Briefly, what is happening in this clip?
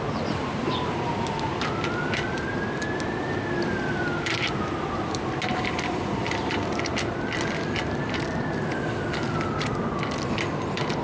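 An emergency-vehicle siren wailing.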